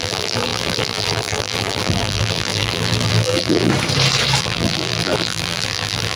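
Steamboat broth bubbling steadily in an aluminium pot on a portable gas stove, with a metal spoon stirred through the soup.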